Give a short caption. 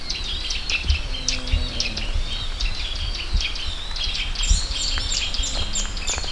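Many small birds chirping and calling at once, quick overlapping chirps and short whistles, over a steady low rumble.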